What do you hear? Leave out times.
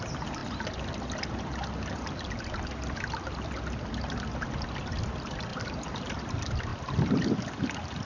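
Shallow rocky stream trickling and babbling over stones.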